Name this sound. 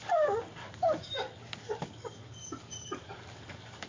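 puppy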